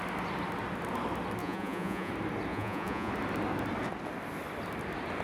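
Steady vehicle rumble, an even wash of engine and road noise with a faint low hum, holding level without a break.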